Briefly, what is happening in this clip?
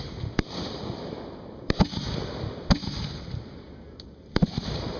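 Fireworks display heard at close range from beside the firing racks.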